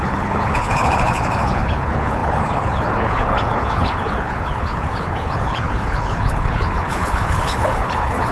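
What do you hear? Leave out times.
California quail pecking birdseed off a wooden picnic table, a scatter of short sharp taps. Short bird chirps come now and then over a steady low rumble.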